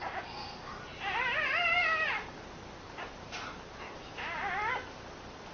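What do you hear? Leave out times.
Newborn puppy crying.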